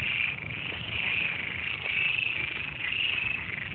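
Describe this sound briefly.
A dense chorus of many frogs calling together, faint, steady and unbroken, swelling and easing slightly.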